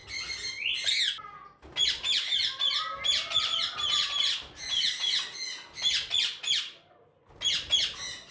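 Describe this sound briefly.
Caged parrots giving repeated short, harsh squawks, many in quick series.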